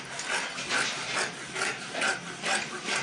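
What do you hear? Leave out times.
Dressmaker's scissors cutting through printed fabric laid on a wooden table.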